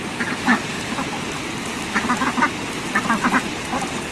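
Domestic ducks quacking in short runs of several quick quacks, over the steady hiss of a garden hose spraying water onto dry ground.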